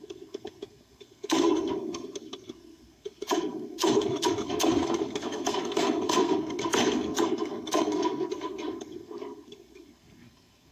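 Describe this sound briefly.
A metal spoon tapping a metal slinky taped to a plastic cup, which sounds out laser-gun-like zaps.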